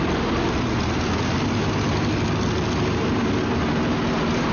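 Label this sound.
race car engine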